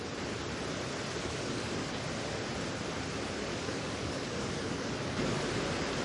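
Steady, even hiss of indoor diving-pool hall ambience, like running water, growing slightly louder about five seconds in.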